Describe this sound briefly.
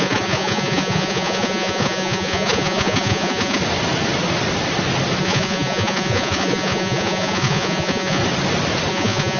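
Heavy rain pouring steadily onto a wet road.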